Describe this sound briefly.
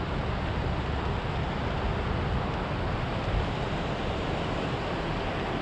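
Steady rushing noise of wind buffeting a head-mounted GoPro's microphone while cycling, with a deep rumble underneath that rises and falls a little.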